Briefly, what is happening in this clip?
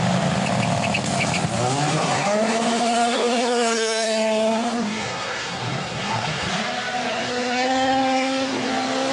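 Toyota GR Yaris Rally1 car's turbocharged 1.6-litre four-cylinder engine at full rally pace.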